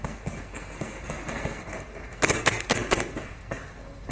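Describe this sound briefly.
Paintball marker firing.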